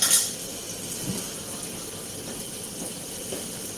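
Chicken cooking in a pan, giving a steady sizzling hiss, with a brief louder hiss in the first half second.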